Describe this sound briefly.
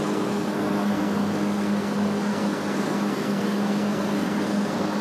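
Craftsman LT2000 riding lawn tractor's engine running steadily at an even pitch while mowing, with the mower deck engaged.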